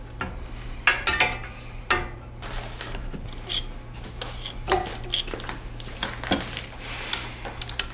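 Irregular small metallic clicks and clinks, a few ringing briefly, as a metal tool works on an old electric desk fan, over a steady low hum.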